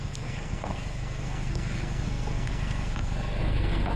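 Van engine idling with a steady low rumble, growing louder near the end as the open van door is reached, with a few light footsteps or taps on concrete.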